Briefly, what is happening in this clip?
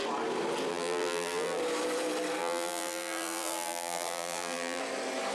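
Super late model stock car's V8 engine running at full speed on a qualifying lap.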